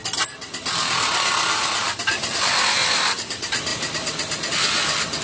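Metal-spinning lathe running, with a hand spinning tool pressed against a turning copper disc: a steady, harsh scraping hiss over a low motor hum, breaking off briefly a few times as the tool is lifted.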